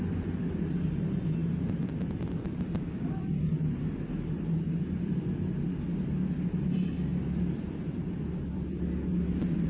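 A steady low rumble, like a running engine or machinery, that holds through without letting up.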